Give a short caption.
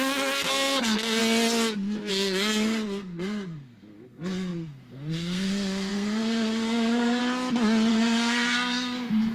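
Peugeot 306 Maxi Kitcar's naturally aspirated 2.0-litre four-cylinder rally engine revving hard through gear changes on several passes at speed, pitch climbing and dropping again and again.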